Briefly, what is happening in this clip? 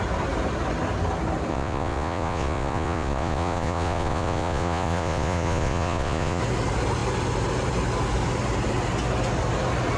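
Diesel engine of a small General Electric switcher locomotive running steadily just ahead, mixed with the rumble of the train rolling along the track.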